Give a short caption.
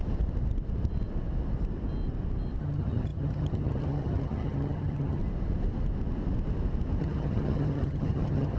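Steady wind rush buffeting the microphone of a paraglider pilot's camera in flight, a low, even roar of airflow.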